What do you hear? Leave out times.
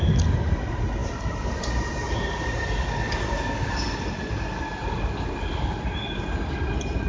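A New York City subway train running into the elevated station and passing close along the platform.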